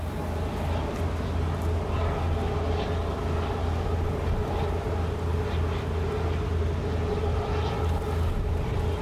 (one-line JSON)
{"title": "Cliff Cave Park, Oakville, Missouri, USA - Mississippi River Towboat", "date": "2022-02-21 14:34:00", "description": "Recording of towboat passing on Mississippi River.", "latitude": "38.46", "longitude": "-90.29", "altitude": "124", "timezone": "America/Chicago"}